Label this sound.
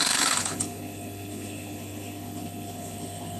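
sewing machine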